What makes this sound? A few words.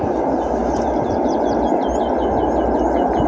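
bird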